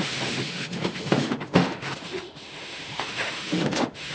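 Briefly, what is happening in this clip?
A straightedge rule scraped repeatedly across fresh cement-and-sand plaster on a ceiling. It makes irregular short scraping strokes as the wet plaster is levelled.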